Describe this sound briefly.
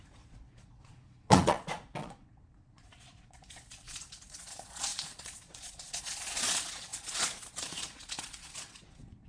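Trading card packs from a Bowman Chrome hobby box being handled and torn open, with foil wrappers crinkling and rustling in irregular bursts.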